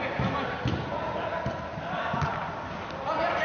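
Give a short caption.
Players' shouts and calls during a small-sided football match in a large indoor sports hall, with scattered thuds of the ball being kicked and bouncing on artificial turf.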